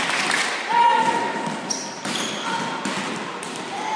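A volleyball being played in a rally: a few sharp slaps of hands and forearms on the ball, echoing in a large sports hall, with players calling out between the hits.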